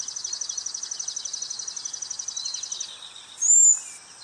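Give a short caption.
Cedar waxwings calling: short, very high, thin whistles, repeated at irregular intervals.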